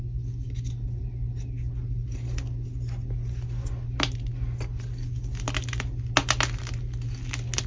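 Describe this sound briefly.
A dyed blue gym chalk block crushed by hand into a heap of broken chalk.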